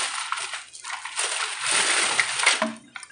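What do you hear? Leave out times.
Water splashing and sloshing in a tub of soapy water as plastic toy vehicles are bathed in it, with a few light clicks.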